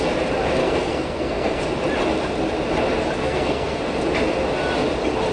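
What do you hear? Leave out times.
Diesel railcar of the A-Train express (a KiHa 185) running, heard from inside the passenger carriage: a steady low rumble of engine and wheels on rail, with a few faint clicks from the track.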